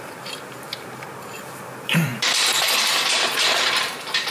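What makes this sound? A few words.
ratchet spanner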